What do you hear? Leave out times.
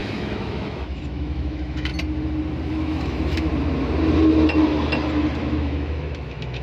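Light metallic clinks as the camshaft and its bearing caps are fitted onto a diesel cylinder head, over a steady low mechanical hum.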